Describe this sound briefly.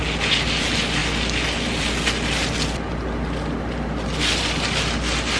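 Plastic-gloved hands rustling and rubbing over a seaweed-wrapped kimbap roll as it is pressed, shaped and oiled.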